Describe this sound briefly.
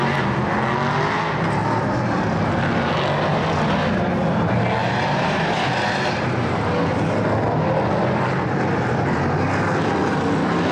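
Field of sports-prototype race cars running at racing speed, several engines overlapping, their pitch rising and falling as they accelerate, shift and pass.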